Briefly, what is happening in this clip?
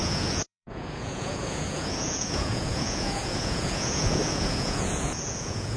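Steady rushing of a swollen mountain river through a rock canyon.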